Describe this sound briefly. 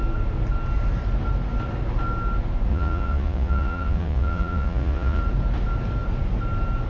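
Tractor-trailer's backup alarm beeping steadily in a regular on-off pattern while the rig reverses into the dock, over a low steady rumble.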